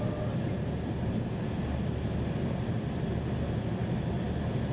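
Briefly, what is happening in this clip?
Tram running on its rails, heard from inside the carriage: a steady rumble.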